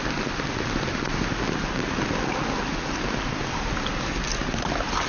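Small fatwood flame burning, with a few sharp crackles over a steady soft hiss.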